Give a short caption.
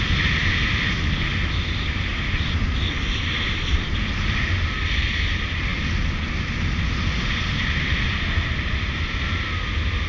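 Wind rushing over a camera microphone on a paraglider in flight, a steady low rumble with a hiss that swells and eases slightly.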